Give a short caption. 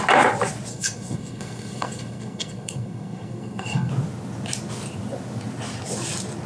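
Small cardboard stylus box being handled and opened: quiet scattered scrapes and taps.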